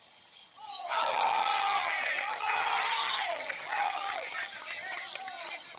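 A group of people shouting and cheering as a goal goes in. The cheer breaks out suddenly about half a second in, is loudest over the next two seconds, and then trails off into scattered shouts.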